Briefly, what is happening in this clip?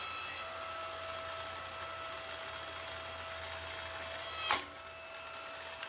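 Ryobi 15-amp electric log splitter's motor starting and running with a steady whine as the ram drives into a log.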